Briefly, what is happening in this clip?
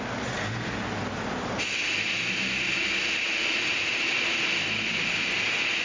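Car engine running, with pitch that shifts.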